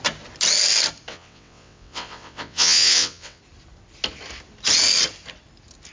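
Cordless impact driver with a 10 mm socket spinning out four grille bolts one after another: four short bursts of about half a second each, roughly two seconds apart, each with a whine that rises and falls, and small clicks of handling in between.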